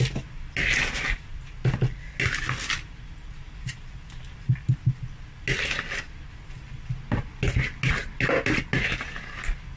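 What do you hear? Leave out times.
Aluminium foil crinkling and rustling in irregular bursts as hands shift raw marinated chicken drumsticks around on a foil-lined baking tray, with quieter pauses between handlings.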